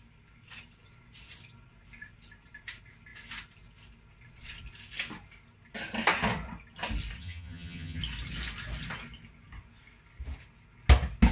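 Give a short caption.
Kitchen tap running into a stainless-steel sink, splashing louder at times as the water hits hands, onion and a blender jar. Small knife clicks as onions are peeled and cut, and two sharp knocks that stand out above the rest.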